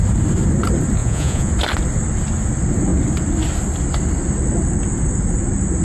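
Insects chirring in a steady, high-pitched drone, over a low outdoor rumble, with a couple of light clicks about a half and one and a half seconds in.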